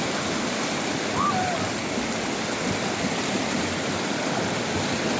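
Steady rush of fast-flowing river water with people splashing in it. A short high call rises above it about one and a half seconds in.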